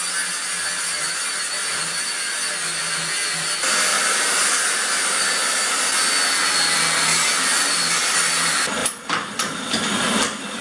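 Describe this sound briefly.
Workshop power tools cutting and machining steel in a series of short clips.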